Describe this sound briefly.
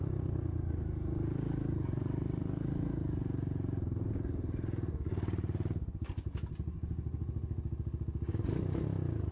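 Apollo Z20 pit bike engine running under throttle on a test ride.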